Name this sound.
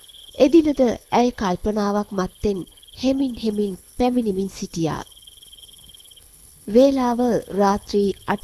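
cricket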